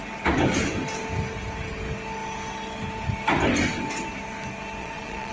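Portable trailer concrete pump running with a steady mechanical drone. It gives a loud clunk twice, about three seconds apart, as the pumping cycle changes stroke.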